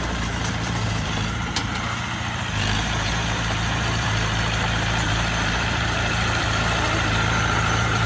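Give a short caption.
Heavy diesel engine of earthmoving machinery running steadily with a low hum.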